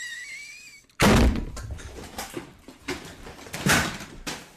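A high sliding tone for about the first second, then a sudden heavy thump about a second in, like a door slamming, followed by a few lighter knocks and thumps.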